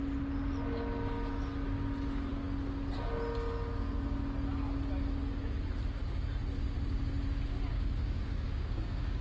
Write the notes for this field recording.
kaffeemaschine, kunden, verkehrsgeräusche, das läuten dere kirchglocken der agneskirche, morgens, soundmap nrw: social ambiences/ listen to the people - in & outdoor nearfield recordings, listen to the people